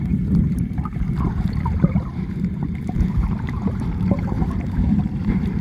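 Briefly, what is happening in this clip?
Water sloshing and gurgling around a submerged camera: a muffled, low churning rumble with irregular knocks.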